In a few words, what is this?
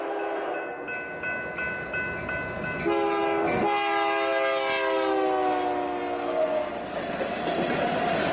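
freight train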